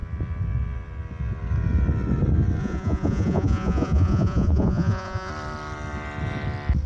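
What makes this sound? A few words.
model airplane engine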